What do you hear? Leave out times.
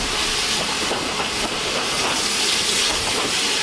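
BR Standard Class 9F 2-10-0 steam locomotive and its coaches running into a station: a steady rumble and rattle of wheels over the rail joints, with a hiss of steam.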